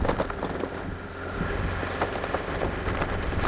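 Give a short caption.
Compact excavator engine running steadily while it handles a bundle of birch logs, with repeated cracking and clattering of logs and branches knocking together.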